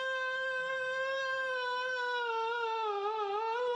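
Unaccompanied man's voice holding one long, high sung note of a nazm (devotional poem), steady at first and wavering in pitch in the second half.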